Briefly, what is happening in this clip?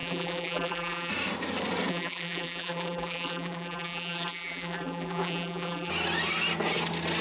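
Electric Losi LMT radio-controlled monster trucks racing on a dirt track: the motors whine, rising and falling with the throttle, with tyres scrabbling on dirt and frequent knocks from landings and bumps.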